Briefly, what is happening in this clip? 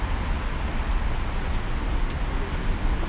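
Steady city street noise: motor traffic going by, with a deep, even rumble underneath.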